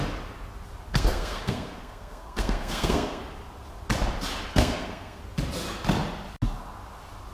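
A medicine ball caught and pushed back in quick repeated reactive chest pass throws: pairs of hard slaps of hands on the ball about every second and a half. Near the end comes a single heavier thud of feet landing from a bodyweight jump squat, the loudest sound.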